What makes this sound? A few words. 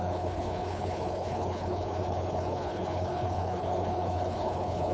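air compressor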